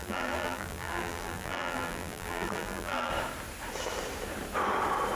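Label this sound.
breathing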